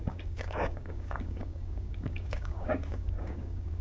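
Close-miked eating sounds of soft cream sponge cake being bitten and chewed: irregular wet smacks and small clicks, with louder squelches just under a second in and again near three seconds.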